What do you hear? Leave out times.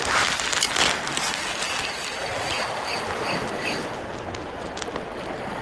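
Wind buffeting the microphone over the sound of sea water lapping.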